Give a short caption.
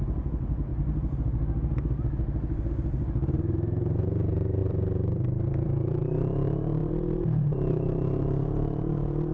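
CFMoto 400NK motorcycle's parallel-twin engine running under way, heard close up with heavy rumble on the microphone. Much of the time it runs low and slow in traffic.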